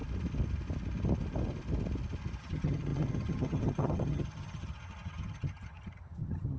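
Predator 212cc single-cylinder four-stroke engine on a home-built snowbike idling with an uneven low rumble, then cutting off about five and a half seconds in.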